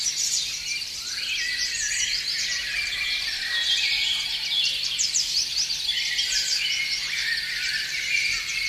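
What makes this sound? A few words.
songbirds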